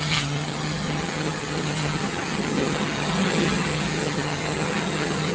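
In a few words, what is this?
winch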